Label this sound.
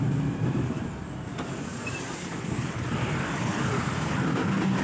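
motorcycle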